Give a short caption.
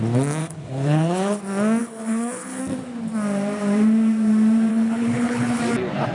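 Rally car engine revving hard.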